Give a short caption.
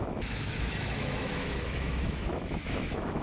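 Wind buffeting the microphone over road and engine noise while riding in an open auto-rickshaw.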